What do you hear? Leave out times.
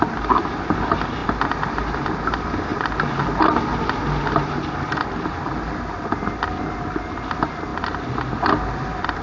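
Steady rush of airflow over a camera mounted on a rigid-wing hang glider in soaring flight, with scattered sharp clicks and knocks.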